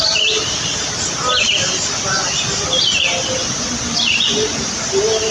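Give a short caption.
A bird chirping faintly.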